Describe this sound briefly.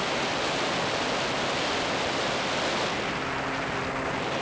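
Loud steady rush of air over the microphone of a camera carried on a flying brushless electric RC plane, with a faint steady hum from the plane's motor and propeller underneath. The hiss eases briefly a few times.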